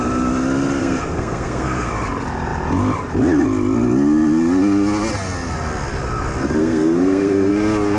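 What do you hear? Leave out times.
Motocross dirt bike engine heard onboard, revving up hard and dropping back again and again as the rider accelerates out of turns and shuts off into them.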